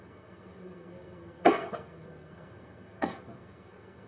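A man coughing twice close to a microphone, about a second and a half apart. The first cough is the louder.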